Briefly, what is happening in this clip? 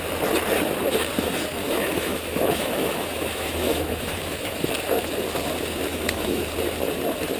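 Skis sliding and scraping over groomed, packed snow, with wind buffeting the microphone as a steady rushing noise.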